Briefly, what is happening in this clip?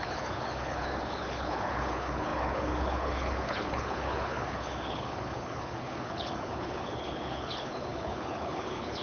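Steady outdoor background noise with faint, scattered high chirps of small birds.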